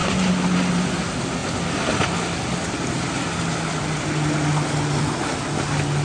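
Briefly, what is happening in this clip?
Outboard engines of a center-console boat running at speed, a steady low drone over the rush of water and spray, with wind buffeting the microphone.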